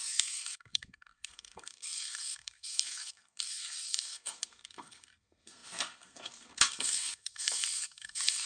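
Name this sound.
spray paint can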